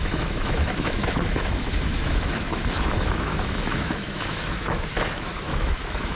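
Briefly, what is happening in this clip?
Mountain bike riding on a dirt trail: a steady rumble of wind and tyres on the ground, with scattered sharp knocks and rattles of the bike over rough ground.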